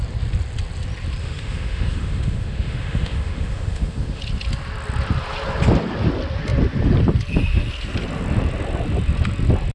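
Wind buffeting the microphone while cycling: a steady low rumble. About halfway through, irregular rattles and knocks join in, and the sound cuts out briefly near the end.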